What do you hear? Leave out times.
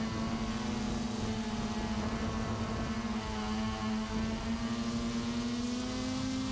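Drone propellers and motors heard from the drone's own onboard camera, a loud steady hum over a low rumble.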